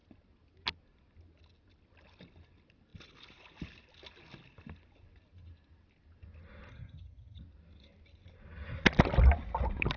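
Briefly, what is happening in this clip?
Sea water rushing and splashing around a gaff-mounted camera as it moves in and out of the water with a gaffed tuna, heard in irregular surges.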